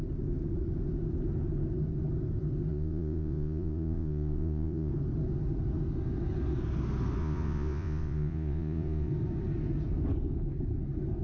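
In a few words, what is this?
bicycle ride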